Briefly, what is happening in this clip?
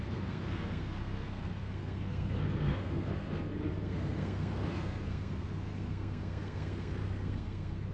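Ferry engine running with a steady low hum, under the rushing churn of propeller wash and wind buffeting the microphone, which swell louder at times.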